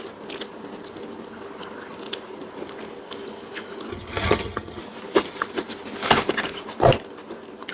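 Close-up mouth sounds of a person eating soft durian flesh: quiet chewing and small wet clicks, with a few louder smacks in the second half, the sharpest about three-quarters of the way through.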